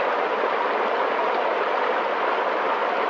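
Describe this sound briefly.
Small, shallow forest stream flowing over its bed: a steady, even rush and babble of water that holds the same level throughout.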